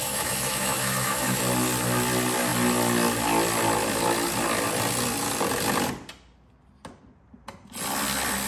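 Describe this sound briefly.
Cordless power tool with a socket running 10 mm nuts down onto the shifter plate.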